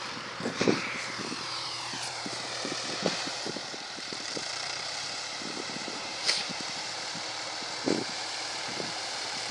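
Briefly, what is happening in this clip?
Diesel farm tractor engine running under load while ploughing wet paddy soil, growing steadily louder as the tractor comes close.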